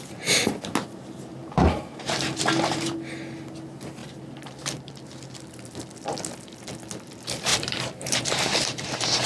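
Food packaging crinkling and tearing as it is handled, in short rustles that grow into a longer stretch near the end, with one sharp thump about one and a half seconds in.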